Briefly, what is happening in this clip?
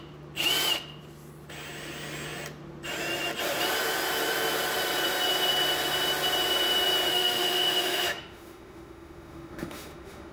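Electric hand drill running in bursts with a steady high whine, boring a small pilot hole into the centre of a fastener whose head has been ground off.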